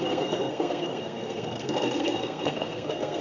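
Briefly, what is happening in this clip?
Hand-turned stone quern grinding dried corn kernels: a steady, continuous grinding rumble of the upper millstone turning on the lower one as the kernels are crushed into meal.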